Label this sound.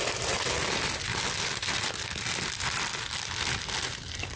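plastic bag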